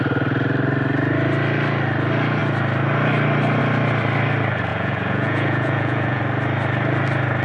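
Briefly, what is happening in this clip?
Royal Enfield Himalayan 450's single-cylinder engine running steadily.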